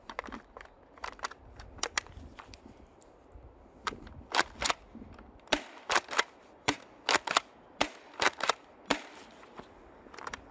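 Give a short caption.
Airsoft guns firing.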